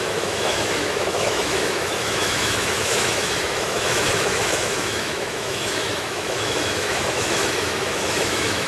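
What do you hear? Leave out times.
Freight train of tank cars rolling past close by: a steady rumble of steel wheels on the rails, with repeated clicks as the wheels cross rail joints.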